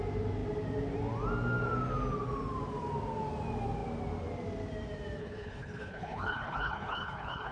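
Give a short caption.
Emergency vehicle siren over traffic rumble.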